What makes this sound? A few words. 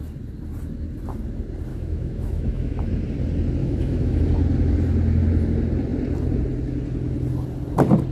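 bricks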